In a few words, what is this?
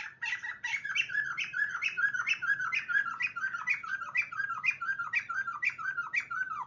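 laughingthrush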